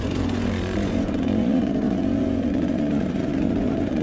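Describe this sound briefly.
Dirt bike engine under a rider on the move, its revs rising and falling again and again as the throttle is worked.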